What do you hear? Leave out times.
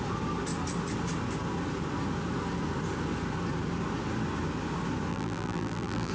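Steady machine-like noise with a low hum, running evenly throughout.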